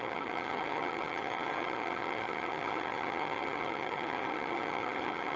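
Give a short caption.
Steady, even whirring noise with a faint constant hum underneath, unchanging throughout.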